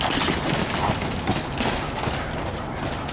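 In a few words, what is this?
horse hooves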